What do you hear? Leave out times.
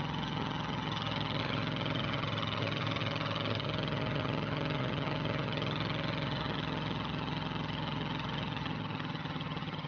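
Sears Suburban 15 garden tractor engine running steadily while the tractor pulls on a chain hooked around a bush.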